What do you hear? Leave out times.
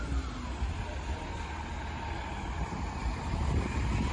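GWR Turbo diesel multiple unit passing: diesel engines running with a thin, steady whine that rises slightly, and wheels clacking over rail joints.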